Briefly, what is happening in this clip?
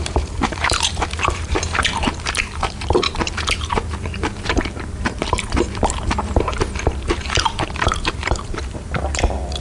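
Close-miked chewing and biting of boiled octopus tentacle: a dense, irregular run of sharp clicks and crunches.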